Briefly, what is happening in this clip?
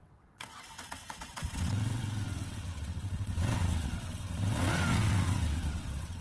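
2017 Moto Guzzi V7 III Stone's 744 cc fuel-injected V-twin being started: the electric starter cranks briefly.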